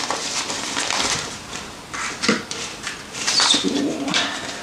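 Paper banknotes rustling and flicking as a stack of bills is riffled through and laid into slots, with a few crisp snaps of paper.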